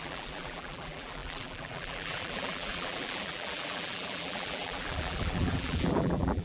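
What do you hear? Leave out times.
Small sea waves washing onto the beach with a steady hiss of surf, along with wind on the microphone.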